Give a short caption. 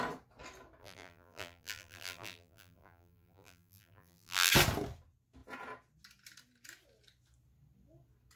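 Metal Beyblade spinning tops ripped off launchers, one after the other, into a plastic stadium.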